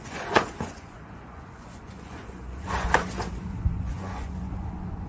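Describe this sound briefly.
A horse nosing hay out of a collapsible plastic slow feeder on concrete: sharp knocks and rustles as the flexible feeder is shoved about and tips onto its side.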